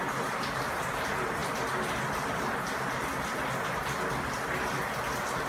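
Steady rushing noise with a faint fine patter, like rain falling.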